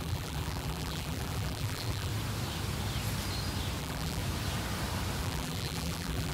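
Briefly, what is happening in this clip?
Meadow ambience: a steady hiss of wind in the grass over a low rumble.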